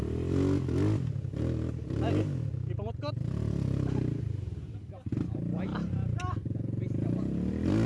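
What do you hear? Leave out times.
Enduro dirt bike engine revving hard under load on a steep rocky climb, the revs rising and falling again and again as the throttle is worked.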